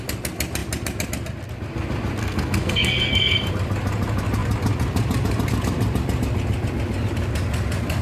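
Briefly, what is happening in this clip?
Vintage tractor engines passing close by.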